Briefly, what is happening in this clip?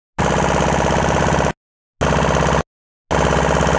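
Fishing boat's engine running steadily under way, a low even drone with a hum. The sound is repeatedly cut by brief dropouts to silence.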